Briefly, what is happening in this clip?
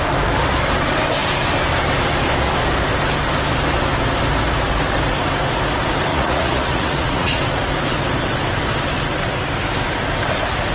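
Heavy diesel dump truck and earthmoving machinery running with a steady low engine drone. A few sharp knocks and clanks come through.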